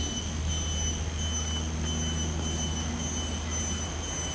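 Steady low hum, with a faint high-pitched insect trill that comes and goes in short stretches.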